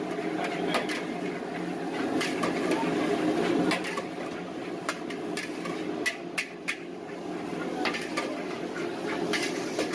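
A metal ladle scraping and knocking against a large wok while eggs are stir-fried, with irregular sharp clanks every second or so over a steady sizzle of frying.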